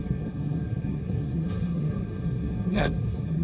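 Indoor fan blower of a Temperzone OPA 550 package air-conditioning unit running, a steady low hum.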